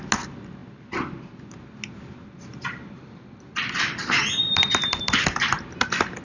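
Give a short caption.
Typing on a computer keyboard: irregular runs of key clicks with short pauses, close to the microphone.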